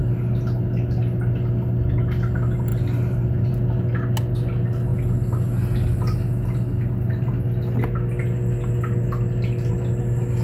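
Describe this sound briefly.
Reef aquarium equipment humming steadily, with water trickling into the tank and many small scattered drips and splashes.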